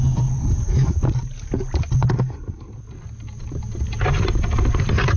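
Water sloshing and splashing as someone wades a shallow ditch and jabs a wooden pole into the water, over a low rumble. It eases off for about a second past the middle, then picks up again with more splashing.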